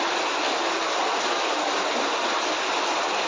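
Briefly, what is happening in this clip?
Shallow rocky river flowing.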